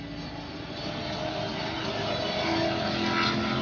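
A steady engine drone with several held tones over a rushing background, growing a little louder.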